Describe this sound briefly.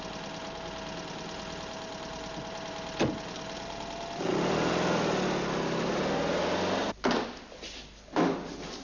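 A car engine running.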